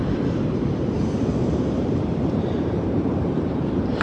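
Wind rumbling steadily on the microphone, a low, even noise with no separate events.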